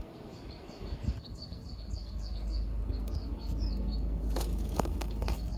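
A small bird singing a run of short, high notes that each fall in pitch, about three a second for the first four seconds or so, with a couple more near the end, over a low rumble.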